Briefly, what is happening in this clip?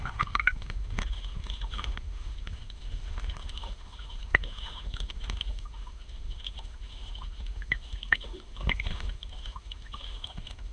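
Hatchery outflow stream water heard from underwater: a steady low rumble of the current with gurgling bursts and scattered clicks and ticks.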